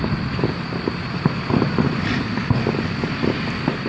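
Distant aerial firework shells bursting one after another at uneven intervals, dull booms and pops, with one sharper bang a little past halfway, over a steady low rumble.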